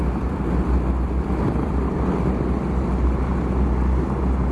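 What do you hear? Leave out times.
T-6 Texan trainers' nine-cylinder Pratt & Whitney R-1340 radial engines running steadily at low power: a deep, even rumble.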